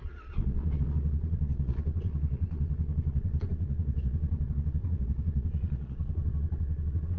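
Polaris Ranger side-by-side's engine cranking briefly and catching within about a second on a cold start, then idling steadily with a low, even rumble that grows a little louder near the end.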